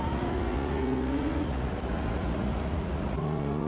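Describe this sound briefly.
Kawasaki Z900 inline-four motorcycle engine accelerating hard, its pitch climbing and dropping back again with each of several gear changes. A heavy low rumble of wind noise runs under it.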